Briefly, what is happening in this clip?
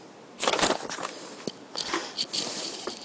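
A hard plastic toy drink maker being handled: short rustles and several sharp plastic clicks as hands take hold of its tube and base.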